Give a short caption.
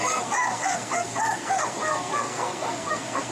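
A litter of American pit bull terrier puppies, about three weeks old, whimpering and squeaking.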